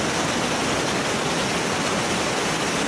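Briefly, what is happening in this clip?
Günster Wasserfall, a mountain waterfall cascading down a rocky gorge.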